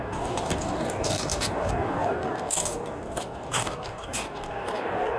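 A person crunching a snack, with many sharp, crisp crunches, two of them louder about two and a half and three and a half seconds in, over steady background noise.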